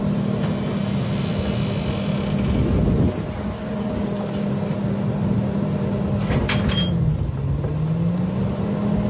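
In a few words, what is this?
garbage truck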